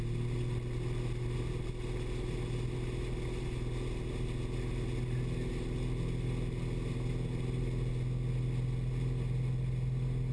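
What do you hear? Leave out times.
Speedboat engine running steadily at speed, a loud, even drone, with the rush of water along the hull and wake.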